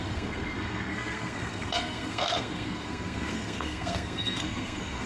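Cashews and sliced nuts scraped off a plate with a plastic spatula into a nonstick pan of oil for frying: a few short clatters and scrapes, the loudest twice between one and a half and two and a half seconds in and a smaller one near the end, over a steady low hiss.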